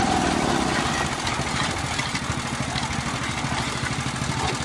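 Motor-driven concrete hollow-block making machine running steadily while concrete mix is filled and packed into its block mould.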